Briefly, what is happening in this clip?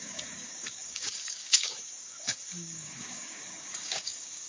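Steady high-pitched drone of tropical forest insects, with scattered sharp clicks and rustling from a bamboo fishing rod and line being handled close by.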